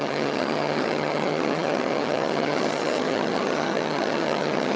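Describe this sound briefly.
Steady whirring rumble of a radio-controlled model dump truck's electric drive and gearbox as it rolls slowly under load.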